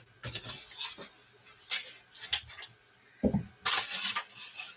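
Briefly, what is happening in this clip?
Painting supplies being handled: brushes, tubes and tools clinking and rustling in irregular bursts.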